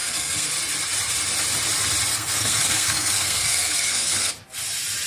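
LEGO Mindstorms EV3 motors and gear trains of a six-axis LEGO robotic arm running: a steady hissing whir that cuts out for a moment near the end.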